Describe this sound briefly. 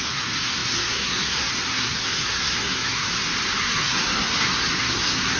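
Steady, even hiss of noise with no distinct sounds standing out of it.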